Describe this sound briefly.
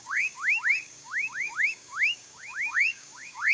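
Frogs calling in a swamp.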